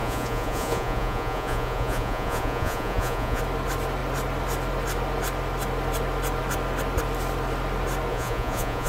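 Felt-tip marker scratching on brown card in short, quick flicked strokes, drawing fur: a run of light scratches about three or four a second, over a steady low hum.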